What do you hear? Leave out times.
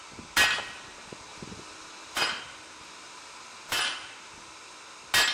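Hand-forging of a red-hot Zweihander blade.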